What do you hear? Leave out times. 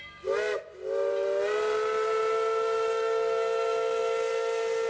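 Whistle of Tweetsie Railroad's steam locomotive No. 12, sounding several tones at once: two short toots.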